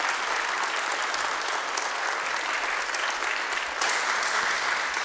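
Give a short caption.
Audience applauding in a large hall.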